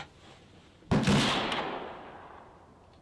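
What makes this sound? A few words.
rifle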